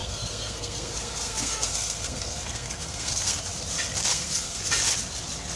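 Pigs rooting through plastic litter: rustling and crinkling of plastic bags, with brief louder crackles in the second half over a steady low rumble.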